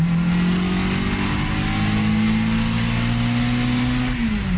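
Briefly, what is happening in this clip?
Morris Mini's 1330 cc Cooper S A-series four-cylinder engine heard from inside the car, revving up through the gears with three sharp drops in pitch at the upshifts.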